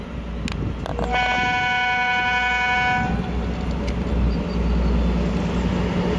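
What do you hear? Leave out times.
2M62 twin-section diesel locomotive approaching with a train.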